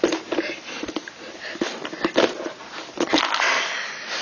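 German shepherd gnawing and mouthing a hard plastic Kong Wobbler treat puzzle, teeth and toy giving irregular sharp clacks and knocks, with a breathy sniffing rush a little past three seconds in.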